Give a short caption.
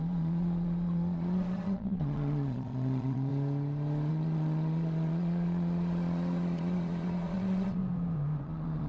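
Fiat Punto GT Turbo engine, heard from inside the cabin while being driven hard. The engine note climbs steadily in pitch as the revs build and drops sharply at each gear change, several times over.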